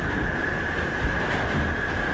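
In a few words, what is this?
subway train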